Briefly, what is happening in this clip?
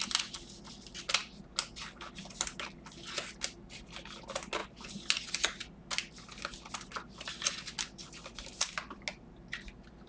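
Trading cards in clear plastic sleeves and top loaders being handled and sorted: irregular crinkles, rustles and small plastic clicks throughout.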